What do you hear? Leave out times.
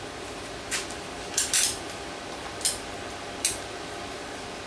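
Hand-squeezed caulk gun clicking sharply and metallically each time its trigger is pumped, singly or in quick runs of two to four, at irregular intervals while caulk is laid along a box's inside seams. A steady hum runs underneath.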